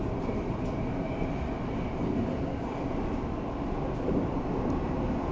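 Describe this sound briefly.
Tokyo Metro Tozai Line train running in the tunnel, heard from inside the car: the steady hum of its permanent-magnet synchronous traction motors over the rumble of the wheels on the rails.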